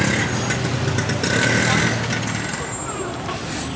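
Street traffic: a motor vehicle's engine running nearby, a steady low rumble that fades after about two and a half seconds, with faint voices of passers-by.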